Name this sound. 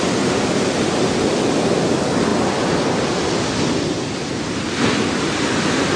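noise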